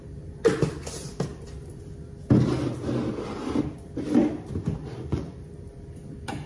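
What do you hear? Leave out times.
Kitchen handling sounds: about six sharp knocks and clinks of a spoon and jars against dishes on the counter.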